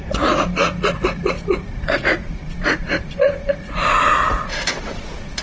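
A woman crying quietly into her hands: short gasping, whimpering sobs in quick succession, then a longer shaky breath out near the middle.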